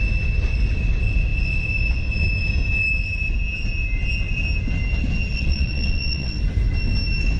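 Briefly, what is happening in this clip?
Freight train cars rolling past with a steady low rumble.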